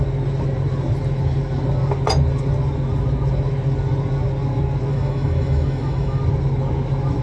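A steady low hum with one sharp click or clink about two seconds in.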